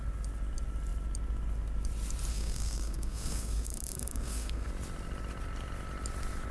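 Spinning reel being cranked while a hooked crappie is played to the side of a kayak, with scattered small clicks and two short hissy scrapes in the middle. Steady low wind rumble on the microphone and a faint steady high whine run underneath.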